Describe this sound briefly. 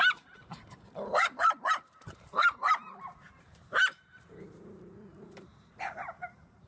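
Several small dogs barking at a person on foot, in rapid volleys of sharp barks with short pauses between them.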